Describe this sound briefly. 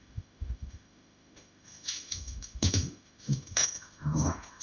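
Small dog growling and whining in short bursts as it scuffles with a bearded dragon.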